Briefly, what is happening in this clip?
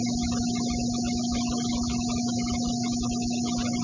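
Steady electrical hum: a low tone with a fainter higher tone over it and a thin hiss.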